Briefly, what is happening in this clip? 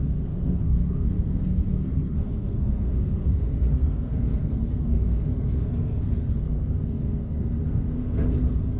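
TriMet MAX light-rail train running, heard from inside the car: a steady low rumble of wheels and running gear.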